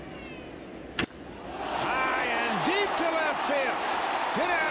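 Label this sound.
bat and crowd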